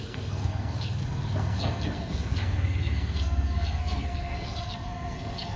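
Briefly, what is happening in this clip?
Scattered short, high chirping calls from small animals.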